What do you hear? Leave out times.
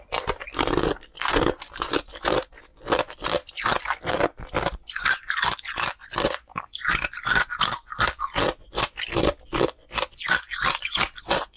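Close-miked crunching of ice cubes being bitten and chewed.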